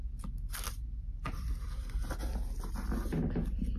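Light clicks and taps of small plastic toy figures and paper being handled on a wooden tabletop, with a few sharp clicks in the first second and a half.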